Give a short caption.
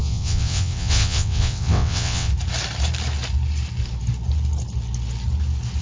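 Small plastic zip-top bag rustling and crinkling as it is pulled open and shaken, with tiny beads being poured out of it onto slime.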